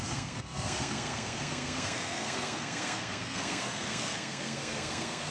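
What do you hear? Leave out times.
Monster truck engines running and revving loudly.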